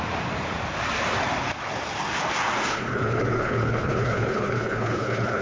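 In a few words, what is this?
jet engine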